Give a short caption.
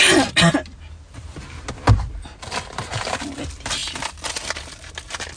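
Close handling noise inside a car.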